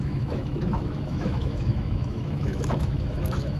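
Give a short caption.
Steady low rumble of the boat with wind on the microphone.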